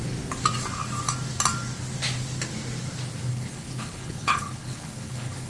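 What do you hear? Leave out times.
Steel spoon clinking and tapping against a steel bowl and a ceramic dish while soft cheese is spooned out: several light clinks, some ringing briefly.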